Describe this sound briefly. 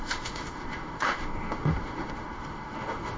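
Light handling clicks as an aluminium carry case's metal latches are flipped open and its lid lifted.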